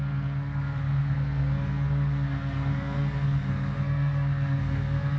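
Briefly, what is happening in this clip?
New Holland FR650 forage harvester chopping grass under steady load, a loud, even engine drone, with the Massey Ferguson tractor pulling the trailer alongside.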